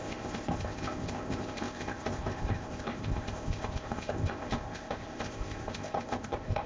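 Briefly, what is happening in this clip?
Train hauled by GWR 4500-class 2-6-2 tank engine 4566 running at speed, heard from an open carriage window: steady running noise with wheels clicking over the rail joints.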